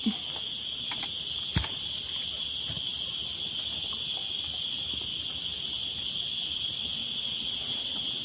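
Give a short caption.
Steady chorus of forest insects: an even, high-pitched buzzing drone that never pauses.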